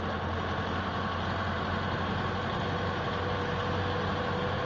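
Vehicle engine running steadily with a low hum and road noise, heard from on board the moving vehicle.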